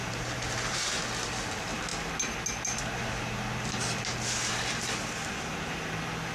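A calligraphy pen clinks against an ink pot: four quick, bright clinks in under a second near the middle, with a couple more a little later. Soft scratches of the pen on paper come before and after. A steady low hum runs underneath.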